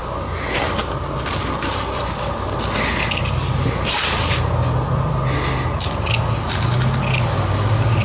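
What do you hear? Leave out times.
Scissors snipping through tent fabric in short, irregular cuts.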